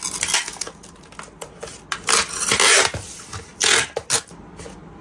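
Clear packing tape being pulled off a hand-held tape dispenser and laid over a cardboard box, in about four rasping strokes, the longest in the middle, with small clicks from the dispenser and box in between.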